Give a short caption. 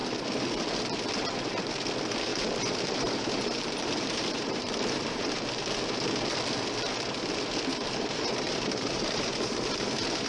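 Car tyres running on a gravel road, a steady rushing noise heard from inside the car, with scattered sharp knocks from the rough surface.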